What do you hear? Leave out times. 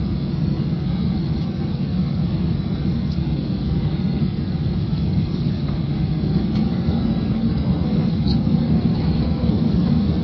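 Steady cabin rumble of a Boeing 737-800 taxiing, its CFM56-7B engines running at low thrust, heard from inside the cabin over the wing.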